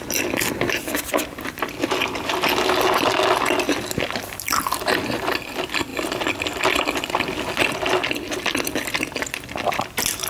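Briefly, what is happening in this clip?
Close-miked mouth sounds of chewing and swallowing the last bites of fried chicken.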